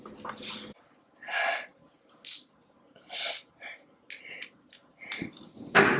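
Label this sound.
breathing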